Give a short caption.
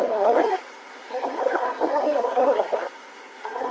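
Underwater audio from swimming footage, played back through a computer speaker: muffled gurgling and bubbling of water, in long stretches broken by several short pauses.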